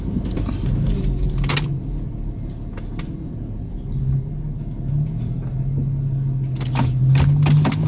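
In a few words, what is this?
SUV engine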